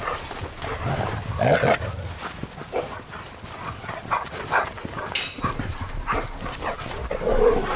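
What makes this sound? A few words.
dog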